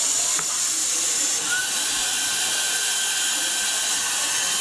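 Suction-cup candy prize machine's vacuum blower hissing steadily as the suction head goes down onto the candy packets, with a sharp click about half a second in and a thin high tone coming in a little under two seconds in.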